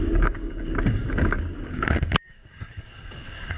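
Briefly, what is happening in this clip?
Dodgem car running on the track, heard from on board: a steady low rumble with frequent knocks and clatters.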